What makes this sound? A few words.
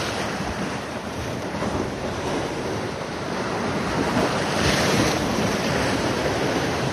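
surf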